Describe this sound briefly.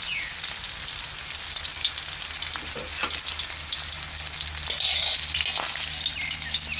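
Short mackerel sizzling and crackling as they shallow-fry in hot oil in a wok, fried until just cooked. A few sharp clicks of metal tongs against the wok as the fish are lifted out.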